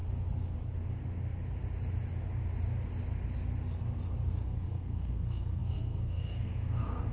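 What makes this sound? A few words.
straight razor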